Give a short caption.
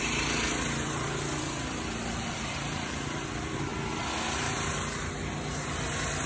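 Small engines running steadily: portable generators on the race teams' pit carts, with a continuous low hum.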